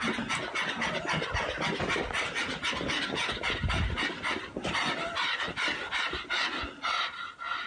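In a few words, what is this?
dog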